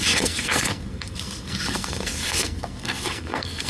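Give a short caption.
Paperback book pages being turned and handled.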